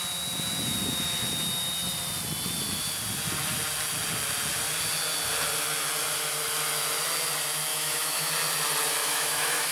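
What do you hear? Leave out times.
Hexacopter's six motors and propellers whirring in flight, with several whining tones that rise and fall as the throttle changes. It grows louder as the craft comes in low and close.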